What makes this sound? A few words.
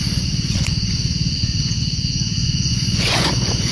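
insects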